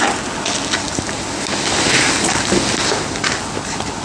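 Handling noises: a few scattered sharp clicks and knocks, the loudest about a quarter second in, over a faint quiet background.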